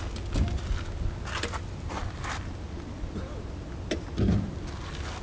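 Footsteps and camera handling noise as the camera is carried around a parked car, with one dull thump about four and a half seconds in.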